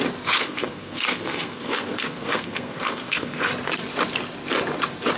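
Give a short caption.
Close-miked chewing and crunching of a mouthful of spicy Thai salad with crisp raw vegetables and fresh shrimp.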